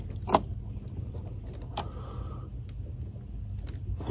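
A few faint plastic clicks and rustles of a hand working the wiring connector behind a car's accelerator pedal, over a low steady background rumble.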